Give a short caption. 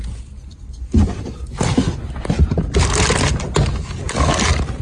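Hands working a car's trunk trim: plastic push-pin clips popping out and the carpeted trunk side liner rustling as it is pulled back.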